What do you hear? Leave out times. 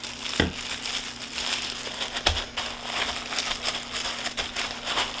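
Crinkling and rustling with scattered clicks, like packaging being handled, over a steady low hum.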